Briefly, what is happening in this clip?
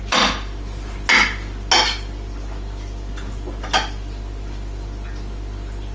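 Sharp clatters of hard objects knocked together, five in all.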